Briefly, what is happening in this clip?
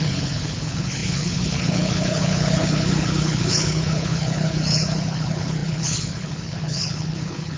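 A steady low engine-like hum runs throughout.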